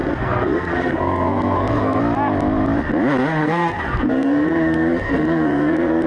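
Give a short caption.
Motocross bike engine heard from a camera mounted on the bike itself, running hard around a dirt track. Its pitch climbs and drops again and again as the throttle is opened and closed through the corners and straights.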